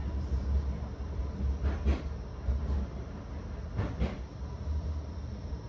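Blackpool tram running along the line, a steady low rumble with a few sharp knocks from the wheels on the track.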